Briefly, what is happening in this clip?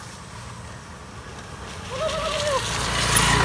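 Small motor scooter engines running as the scooters ride toward and past on a dirt trail, getting louder as they near.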